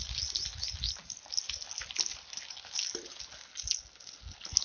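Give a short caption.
Fish and prawns deep-frying in hot oil in an iron wok: continuous sizzling with a dense, fine crackle and popping.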